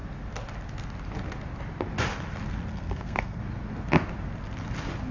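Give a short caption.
Kittens scampering and pouncing about a play tunnel on a carpet, making scattered soft taps and a short rustle.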